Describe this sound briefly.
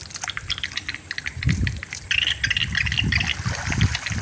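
Water dripping and splashing as a fishing longline is hauled by hand out of a river over the side of a boat, with scattered small clicks and a few low thumps.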